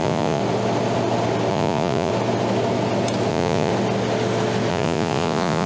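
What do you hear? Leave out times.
Dolphin Appliances soft-serve ice cream machine running with a steady low hum while ice cream is drawn from its dispensing nozzle.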